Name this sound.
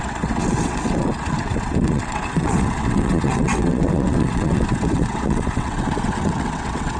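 tractor engine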